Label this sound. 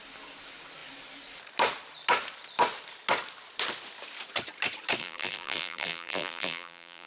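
bamboo chopping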